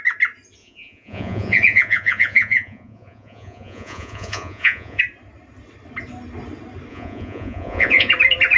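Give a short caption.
Yellow-vented bulbul (trucukan) female in breeding condition giving bursts of rapid chattering notes.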